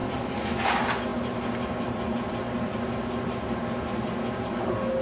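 Original Superior stepper motors of a late-1970s Bridgeport Series 1 CNC milling machine driving the axes during a homing run: a steady electrical hum with a brief hiss about half a second in, and a steady whine that starts near the end.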